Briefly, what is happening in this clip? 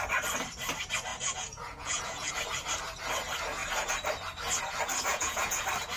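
A file rasping on a thin steel wire held against a wooden block, in quick, even back-and-forth strokes, as when a hook's point is filed by hand.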